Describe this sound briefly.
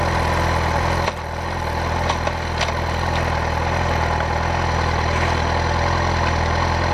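Motorcycle engine running steadily at idle.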